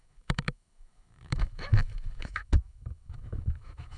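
Handling noise from the camera: three sharp clicks about half a second in, then irregular rustling and low knocks as something rubs and bumps against it.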